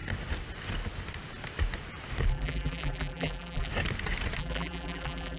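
Irregular sharp clicks and low thumps over a faint outdoor hiss: handling noise from a handheld camera being moved about, likely with steps on a dirt track.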